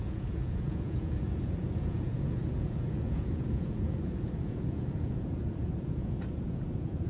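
Boeing 767 cockpit during the landing rollout: a loud, steady, low rumble of the airliner decelerating on the runway.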